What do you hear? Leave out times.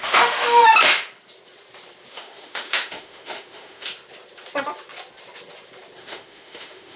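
A wooden slatted sofa bed being handled and pulled out into a bed: many separate wooden knocks and clicks.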